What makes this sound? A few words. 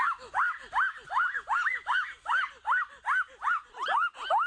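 laughter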